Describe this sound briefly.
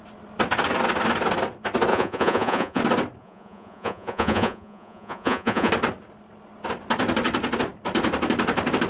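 Quick runs of hammer blows on the sheet steel of a 1953 Chevy truck rear fender, knocking dents out from inside the wheel well.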